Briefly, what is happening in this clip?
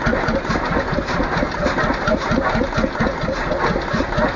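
1925 Heimdal 12 hp single-cylinder two-stroke semi-diesel (hot-bulb) engine running at a steady pace, its firing strokes beating out an even rhythm.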